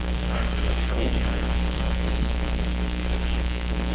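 Steady electrical mains hum: a low, even buzz with a stack of overtones.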